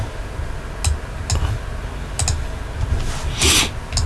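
A few sharp computer clicks: one about a second in, another half a second later, and two close together in the middle. Near the end comes a brief, louder rush of noise, over a faint low hum.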